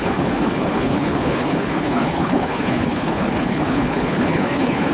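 Steady, even industrial noise of cement plant machinery, with a faint steady hum above it.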